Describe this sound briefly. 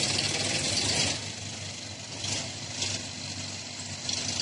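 Sonalika DI 35 RX tractor's diesel engine working under load, pulling a loaded trolley through mud.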